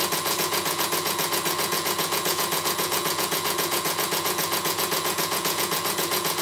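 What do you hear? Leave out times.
CNY E900 computerized embroidery machine stitching a design.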